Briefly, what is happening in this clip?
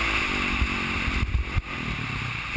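Dirt bike engine revving up and down as it is ridden hard, heard from a helmet-mounted camera, with a steady rushing noise throughout.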